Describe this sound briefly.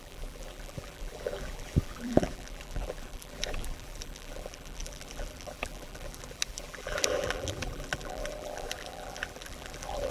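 Underwater sound picked up by a camera held below the surface while snorkeling.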